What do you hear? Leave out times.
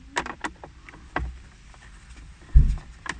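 Irregular small clicks, taps and scrapes of a screwdriver and hands working against plastic dashboard trim as a binnacle screw is fitted.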